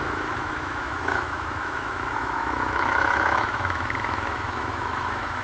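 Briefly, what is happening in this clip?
Yamaha R15 V3 motorcycle being ridden at low speed.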